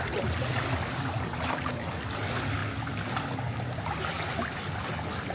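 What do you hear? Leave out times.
Small sea waves lapping and splashing at the shore, over a steady low motor hum.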